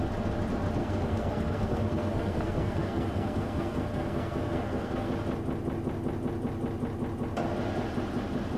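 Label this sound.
washing machine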